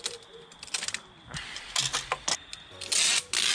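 Tape pulled off the roll of a handheld tape dispenser: several short rips, then two longer, louder pulls near the end.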